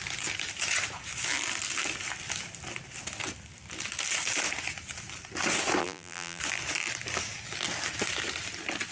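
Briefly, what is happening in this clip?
Plastic bubble wrap crinkling and crackling irregularly as small hands pull and crush it off a boxed toy.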